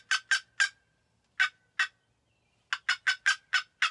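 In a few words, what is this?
turkey call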